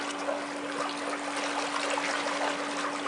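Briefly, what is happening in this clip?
Water churned by a swimming-pool swim jet's counter-current, a steady rushing, with repeated splashes from a swimmer's front-crawl arm strokes. A steady hum runs underneath.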